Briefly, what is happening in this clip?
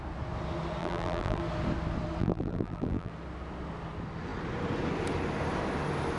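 Steady low hum of a 2008 Chevrolet Silverado's Vortec 5.3-litre V8 idling, under a haze of outdoor traffic and wind noise that rises and falls in stretches.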